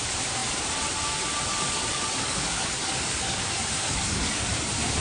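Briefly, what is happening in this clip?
Heavy rain falling steadily: an even, dense hiss of rain on pavement and roofs, with runoff pouring from roof edges.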